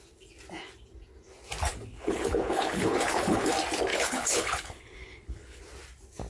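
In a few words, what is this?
bathwater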